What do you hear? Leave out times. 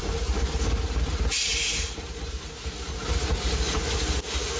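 Steam locomotive heard from inside its cab while under way.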